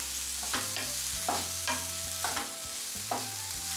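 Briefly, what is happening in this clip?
Sliced onions and garlic sizzling in olive oil in a frying pan. A wooden spatula stirs them, with a dozen or so light knocks and scrapes against the pan over the steady sizzle.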